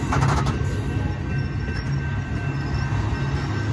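Amtrak Superliner bilevel passenger cars rolling past at close range, a steady rumble of wheels on rail. A quick cluster of wheel clicks comes about half a second in, and a thin steady high tone runs over it.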